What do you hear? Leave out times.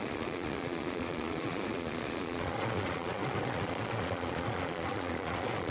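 Rushing white water of a rocky stream cascading over boulders, a steady even rush.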